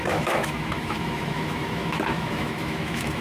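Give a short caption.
Scattered clicks, knocks and clinks of kitchen utensils and dishes being handled over a steady low hum.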